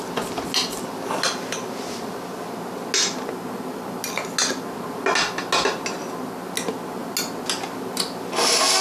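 Scattered clicks and knocks of a spatula scraping against a stainless steel stand mixer bowl. About eight and a half seconds in, the stand mixer's motor starts and runs with a steady whine as it beats buttercream icing.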